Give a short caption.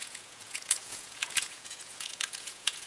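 Cardboard body being fitted onto a Lego Technic truck chassis by hand: irregular light clicks and cardboard rustling.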